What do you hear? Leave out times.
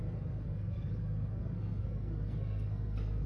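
Steady low machine hum.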